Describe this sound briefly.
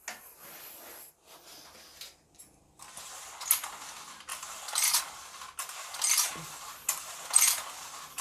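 Seatbelt webbing sliding in and out of the retractors of a homemade dumbbell supporter as dumbbells are pressed overhead.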